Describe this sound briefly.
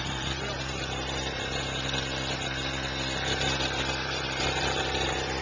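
ETQ TG1200 portable generator's small two-stroke engine running steadily at constant speed, a loud, unchanging hum.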